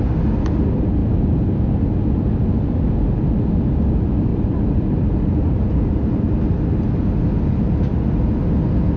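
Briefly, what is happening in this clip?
Steady low rumble of an Airbus A319 passenger cabin in flight: engine and airflow noise heard from a window seat beside the wing, with a faint steady hum under it, during the descent to land.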